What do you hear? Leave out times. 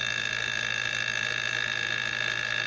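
Milling machine running, its spindle cutter milling the top of a wooden piano key, with a steady low motor hum.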